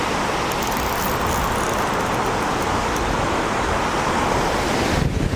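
Steady rushing of water pouring out of a dam's outflow gates and churning in the tailwater below. About five seconds in, wind buffets the microphone in uneven low gusts.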